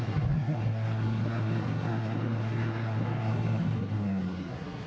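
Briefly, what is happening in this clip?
Motorboat engines running, with water rushing and splashing in the boat wakes.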